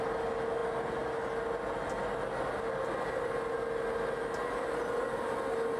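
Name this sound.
electric locomotive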